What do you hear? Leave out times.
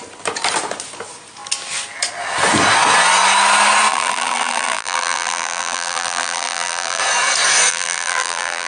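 A hand-held dryer blowing on wet acrylic paint to dry it. A few handling clicks come first.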